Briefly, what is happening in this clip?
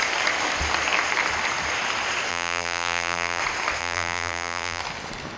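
Audience applauding.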